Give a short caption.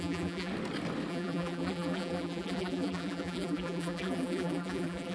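Model railway train rolling past: a steady rumble of a Heljan Class 14 model diesel and a heavy rake of coal-loaded wagons running on the track, with scattered light clicks from the wheels.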